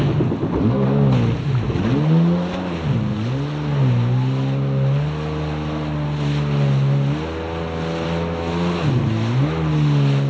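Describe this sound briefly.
Jet ski engine running at moderate throttle. Its pitch dips and climbs back several times as the throttle is eased off and reapplied. Water splashes off the hull and wind blows on the microphone.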